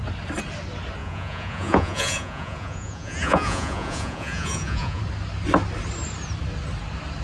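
Cleaver chopping feijoas in half on a wooden cutting board: three sharp knocks as the blade goes through the fruit into the board, with quieter handling of the fruit between them.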